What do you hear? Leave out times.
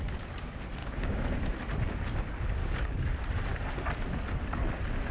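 Wind buffeting the microphone of a camera on a moving mountain bike, a heavy rumble, with the tyres rolling over the trail and the bike rattling over bumps in many short knocks. The rush swells and eases several times as the speed changes.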